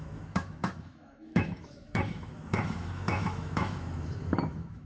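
A hammer striking a steel punch about eight times at an uneven pace, setting the rivets that fix a new lining onto a truck brake shoe, metal on metal.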